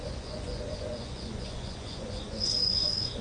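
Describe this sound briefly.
Night insects singing: a steady high pulsed trill throughout.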